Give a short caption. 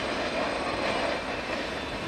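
SNCF Z 7300-series (Z2) electric multiple unit moving slowly along the station tracks on a shunting move.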